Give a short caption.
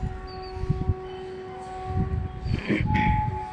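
Strong wind gusting on the phone's microphone.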